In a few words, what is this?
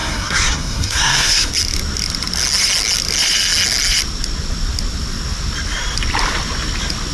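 fish splashing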